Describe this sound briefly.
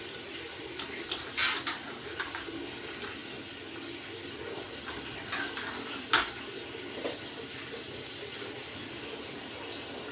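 Stainless-steel idli plates giving a few light metallic clinks as they are slid onto the stand's central rod, over a steady watery hiss.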